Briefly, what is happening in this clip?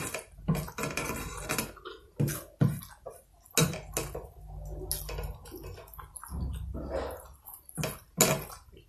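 Close-up eating sounds: a person chewing mouthfuls of rice and mutton curry and mixing the food by hand on a plastic plate, heard as a run of irregular soft clicks and mouth noises.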